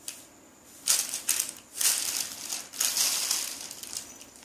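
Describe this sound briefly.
A plastic carrier bag crinkling and rustling in irregular bursts as a cat pounces and wriggles inside it, with quieter stretches in between.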